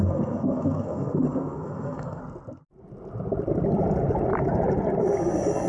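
Underwater ambient noise picked up by a diving camera: a muffled, rumbling wash of water and bubbles. It drops out briefly a little before the middle, and a high hiss lasting about a second sounds near the end.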